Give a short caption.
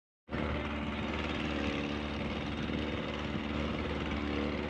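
Small boat's 30-horsepower outboard motor running steadily under way, over the rush of water and wind.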